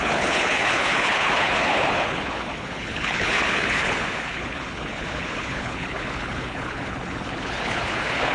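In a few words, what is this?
waves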